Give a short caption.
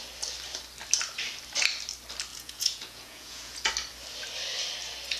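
Close-miked wet chewing of a crispy barbecue chicken wing, with many short sharp mouth clicks.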